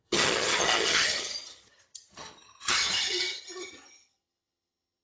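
Glass and crockery smashing on the floor: two loud crashes about two and a half seconds apart, each trailing off into scattering pieces.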